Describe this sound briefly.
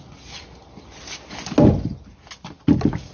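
Splitting maul striking a big firewood round on a chopping block.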